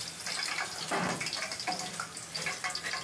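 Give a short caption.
Hot oil sizzling and crackling as hard-boiled eggs fry in a pan.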